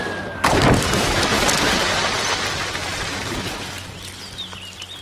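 A water drop strikes a leaf with a sudden loud splash, followed by a hiss of spray and droplets that slowly fades away.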